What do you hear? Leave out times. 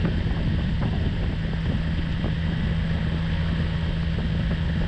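Motorcycle engine running at a steady cruising speed, heard from the rider's seat with wind noise on the microphone.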